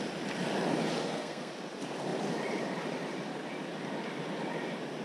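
Penn spinning reel cranked steadily right beside the microphone, its gears turning as line is retrieved with a fish on. Surf washes in the background.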